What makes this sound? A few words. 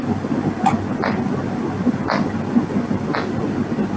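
click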